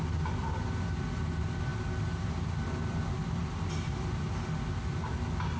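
Steady low roar of a commercial wok station's gas burner and extractor hood, with a faint steady whine. A few light metal clinks of a ladle against the wok come through, one about three and a half seconds in and another about five and a half seconds in.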